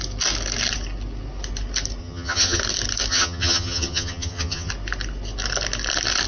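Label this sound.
plastic wrapper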